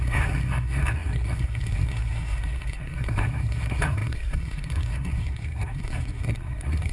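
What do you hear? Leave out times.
Off-road vehicle driving slowly along a gravel and dirt forest track: a steady low engine and tyre rumble, with frequent short clicks and knocks from stones and bumps under the wheels.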